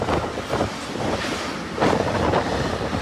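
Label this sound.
freight train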